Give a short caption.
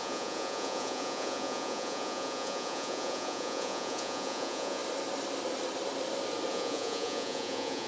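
DIY fluid-bed coffee roaster running mid-roast, just past first crack: a steady rush of hot air blowing up through the glass chamber of tumbling beans.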